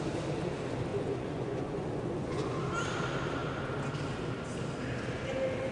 Brussels, Belgium - Listening in the Palais de Justice
Balcony inside the building, a nice listening situation. I simply placed 2 omni-directional Naiant X-X mics perhaps 2 feet apart on the balcony, and listened to how the peoples' footsteps - as they passed below - excited the resonances of the very echoey space.
België - Belgique - Belgien, European Union, 20 June